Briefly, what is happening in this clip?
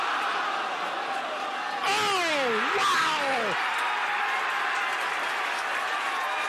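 A golf gallery roaring and cheering as the ball drops into the cup.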